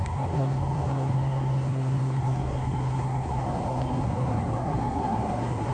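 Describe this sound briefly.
Steady drone of a tour bus heard from inside the cabin while it drives: a constant low engine hum with a fainter steady higher tone above it.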